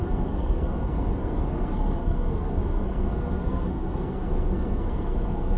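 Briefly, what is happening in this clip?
Steady low rumble of a car's engine and tyres on a paved road, heard from inside the cabin while driving, with a few faint clicks.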